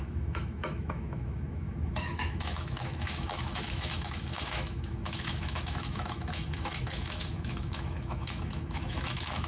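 Light crackling and clicking from food being plated, coming in dense clusters from about two seconds in and stopping near the end.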